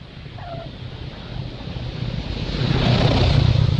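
A baby macaque's single short whimper, followed by a broad rushing noise that swells and peaks about three seconds in over a steady low rumble.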